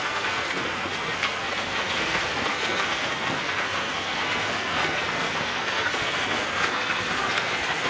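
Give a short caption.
Heavy hailstorm: hail and rain coming down hard in a dense, steady hiss.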